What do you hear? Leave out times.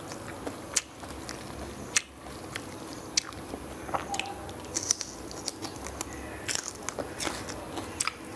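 Close-miked biting and chewing of bánh xèo (small crispy rice-flour pancakes) wrapped in leafy greens: irregular sharp crunches and wet mouth clicks.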